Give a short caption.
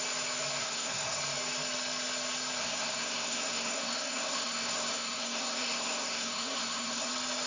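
Cormak ZX 7045 mill-drill spindle running steadily with a constant hum as it drills holes into a metal plate held in the vise.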